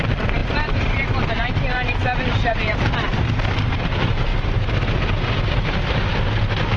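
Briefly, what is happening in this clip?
Ryko Softgloss XS automatic car wash heard from inside a pickup cab: water spray and cloth brushes working over the truck in a steady rush of noise.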